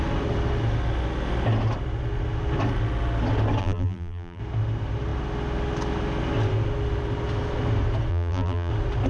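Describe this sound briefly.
Takeuchi TB035 mini excavator's diesel engine running steadily under hydraulic load as it digs and tracks.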